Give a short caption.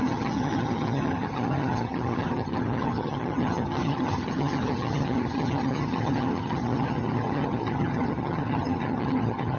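Small motorized rice threshing machine running steadily while sheaves of rice are pushed into its drum. Its engine keeps an even, unchanging hum throughout.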